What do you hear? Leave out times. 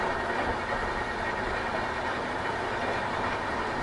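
Ranthambhore SF Express running at speed, heard from an open coach door: wheels clicking over rail joints, with wind noise.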